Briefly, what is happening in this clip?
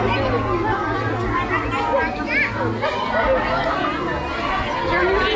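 Crowd chatter: many voices talking at once and overlapping, with no single clear speaker, over a steady low hum.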